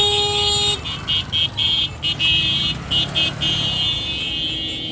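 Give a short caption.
Vehicles and motorcycles in a caravan: engines running and horns sounding steady tones.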